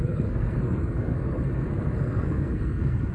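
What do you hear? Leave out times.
Steady road noise from inside a car cruising at highway speed: a continuous low rumble with no breaks.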